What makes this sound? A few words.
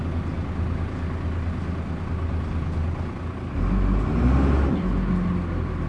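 bus engine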